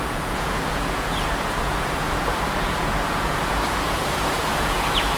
Birds singing, Wind, In the woods
Zoom H2n MS+XY
福建省, Mainland - Taiwan Border, 3 November 2014, 08:15